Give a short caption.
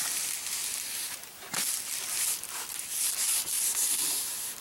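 Thin 1.7 mil clear laminating film crinkling and crackling as it is pulled tight and pressed down onto a foam wing with a hobby sealing iron, in short irregular bursts.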